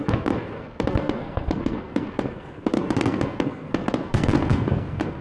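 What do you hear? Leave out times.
Aerial fireworks display: rapid, dense bangs and crackles of shells bursting.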